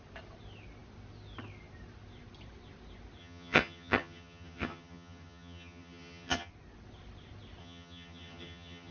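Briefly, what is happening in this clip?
Metal tweezers clinking against a small glass jar: about a dozen sharp clinks at irregular intervals, over a steady low hum.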